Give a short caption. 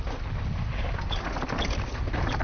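Mountain bike riding fast down a dirt bike-park trail, heard from a rider-mounted action camera: a steady low rumble with frequent rattles and knocks as the bike runs over the bumps.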